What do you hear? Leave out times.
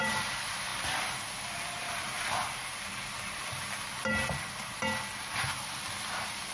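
Spaghetti with chicken and vegetables sizzling as it is stir-fried in a pan over a high flame, with a steady hiss. A fork clinks sharply against the pan now and then while tossing the noodles.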